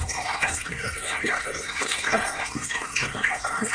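Water trickling and splashing steadily into a fish pond, with small irregular drips.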